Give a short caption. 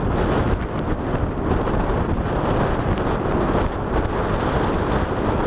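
Heavy wind rushing over a sunglasses-mounted camera's microphone during a fast descent of a dirt trail, a steady loud roar, with faint scattered ticks from the ride over loose gravel.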